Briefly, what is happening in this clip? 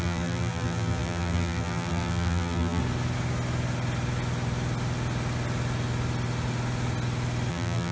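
Cessna 180 Skywagon's six-cylinder Continental O-470 engine and propeller running steadily in flight, a constant low hum heard from inside the cockpit.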